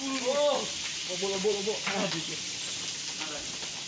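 Cooked rice being scooped out of a large steel pot with a plastic bowl: a few short scrapes and clicks over a steady hiss, with voices in the background.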